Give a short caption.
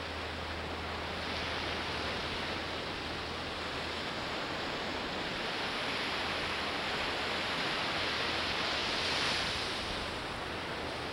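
Ocean surf breaking on a sandy beach.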